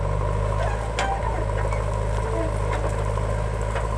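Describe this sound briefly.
JCB 3DX backhoe loader's diesel engine running under load as the backhoe arm digs and swings, its note shifting as the hydraulics work.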